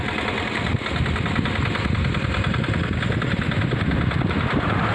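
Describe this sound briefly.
A small engine running steadily.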